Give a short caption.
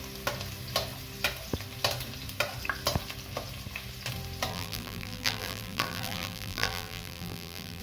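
Garlic, onion and morita chiles sizzling in hot oil, being sautéed (acitronados) for a mushroom broth base.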